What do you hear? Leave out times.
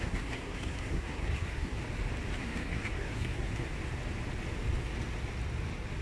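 Steady outdoor water noise at the water's edge.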